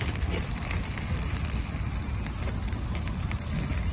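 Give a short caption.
Wood fire crackling inside a titanium wood-burning camp stove: a steady hiss dotted with many small scattered pops.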